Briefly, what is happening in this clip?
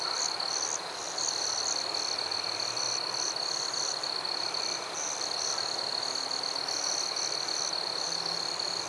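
A nature chorus of insects and frogs.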